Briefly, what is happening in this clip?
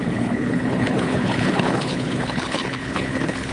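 Snowmobile engine idling steadily.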